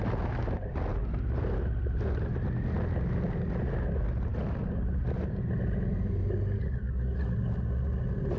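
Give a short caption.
Wind buffeting the microphone of a vehicle driving at speed through a sandstorm, a loud low rumble over the vehicle's steady engine and road noise.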